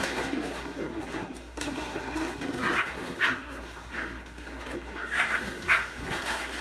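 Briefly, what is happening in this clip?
Wheaten Terrier and Welsh Terrier puppies playing, with short high yips and barks.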